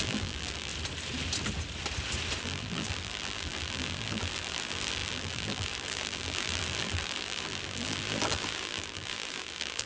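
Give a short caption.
Very heavy rain pouring down: a dense hiss with many drops clicking close to the microphone.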